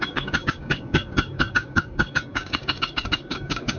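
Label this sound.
hammer on anvil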